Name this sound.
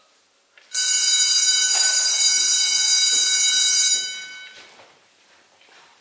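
school bell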